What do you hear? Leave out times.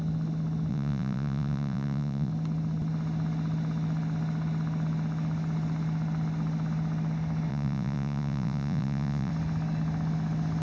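Boat engine running at a steady speed, a constant low drone.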